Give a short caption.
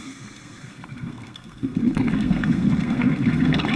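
Scuba diver breathing through a regulator underwater.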